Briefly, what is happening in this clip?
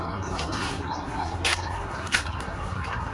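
A siren wailing, its pitch sliding slowly up and down, with sharp clicks now and then over a low rumble.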